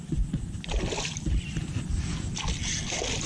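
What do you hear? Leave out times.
Wind rumbling on the microphone, with a few short splashes at the water's surface.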